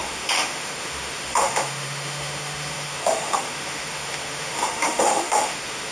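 Wool combs in use: a hand-held comb with metal tines stroked through wool on a table-clamped comb, giving short irregular taps and clicks as the combs meet, with a quick cluster of taps about five seconds in.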